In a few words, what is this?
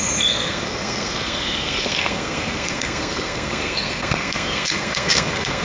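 birds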